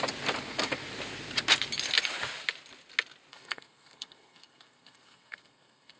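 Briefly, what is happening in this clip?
Car keys jangling with a run of light metallic clicks over a steady engine hum.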